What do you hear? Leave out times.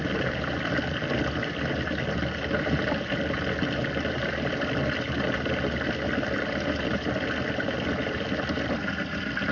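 Water rushing into a top-loading washing machine's tub as the fill cycle starts, heard from inside the closed tub: it starts suddenly.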